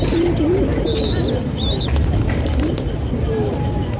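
A flock of pigeons cooing, several low coos overlapping throughout, with scattered sharp clicks mostly in the second half.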